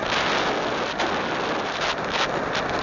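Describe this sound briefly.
Wind rushing over the microphone of a skier's camera while skiing downhill, a loud steady roar.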